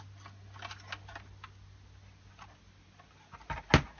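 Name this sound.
drive assembly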